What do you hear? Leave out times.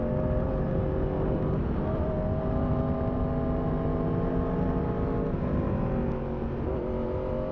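Motorcycle engine under way, its pitch rising and falling as the rider rolls on and eases off the throttle through a run of curves.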